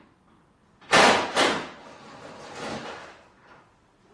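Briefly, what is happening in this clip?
A string of separate knocks and clunks from work on a convertible top's frame and window.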